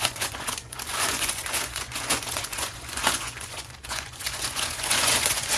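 Clear plastic packaging crinkling as a rolled bundle of small bags of diamond-painting drills is handled and unrolled, with irregular crackles that grow louder about four and a half seconds in.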